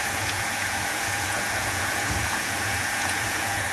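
Cornflour-and-egg-coated red snapper slices deep-frying in a pan of hot oil: a steady, even sizzle and bubbling as the coating turns crisp.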